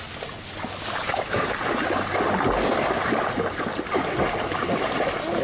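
Dry grass and straw rustling and crackling irregularly as a puppy rolls and wriggles on its back in it, densest in the middle, with a brief high squeak about three and a half seconds in.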